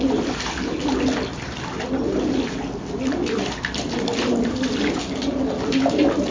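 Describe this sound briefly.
A flock of domestic pigeons cooing continuously, many birds' coos overlapping.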